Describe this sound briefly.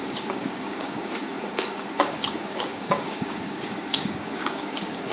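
Close-miked mouth sounds of a person eating: scattered small wet clicks and chewing.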